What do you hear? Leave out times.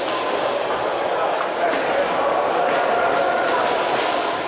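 Voices and calls echoing in a large sports hall, with dull thuds from two amateur boxers moving and punching in the ring.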